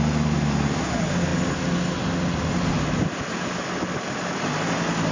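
Diesel engine of a Kubota rice combine harvester running hard under load as it drags a machine bogged in mud. The engine note shifts about half a second in, and its deepest part drops away a little past halfway, then comes back near the end.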